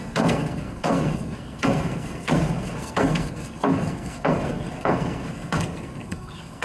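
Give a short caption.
A hatchet and a cleaver chopping through raw cow legs on wooden chopping blocks.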